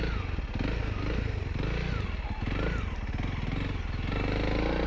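Honda CRF300L's single-cylinder engine running at low revs as the trail bike is turned around slowly. About four seconds in, the engine note rises as the bike pulls away.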